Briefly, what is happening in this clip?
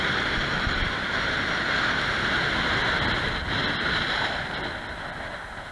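Wind rushing over the camera microphone.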